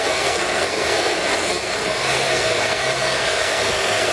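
Electric hand mixer running steadily, its beaters creaming butter and sugar in a glass bowl, an even whir with a constant whine.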